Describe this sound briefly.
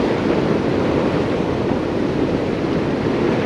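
Ocean surf washing and breaking over jetty boulders, a steady rush that swells and eases.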